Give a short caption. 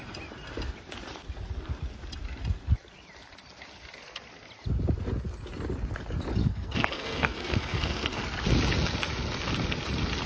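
Riding noise from a bicycle on a dirt forest trail and gravel road: wind on the microphone and tyre rumble, in several stretches that start and stop abruptly.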